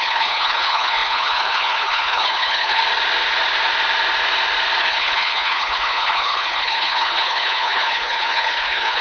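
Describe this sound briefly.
Cessna 140A's piston engine and propeller droning steadily in the cockpit during the climb-out after takeoff, with a steady high whine over the drone.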